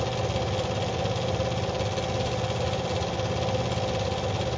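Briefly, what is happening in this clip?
Steady mechanical running noise with a constant hum of several fixed tones and a fine, even flutter, unchanging throughout.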